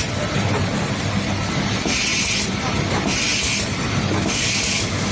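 Facial-tissue log saw cutting machine running with a steady hum, and four short hisses of compressed air, the last three about a second apart, from its pneumatic cylinders exhausting as it cycles.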